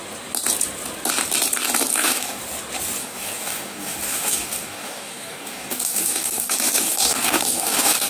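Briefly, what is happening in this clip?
A heap of white slate pencil sticks stirred and tossed by hand in a pan, the hard sticks clattering and clinking against each other and the pan.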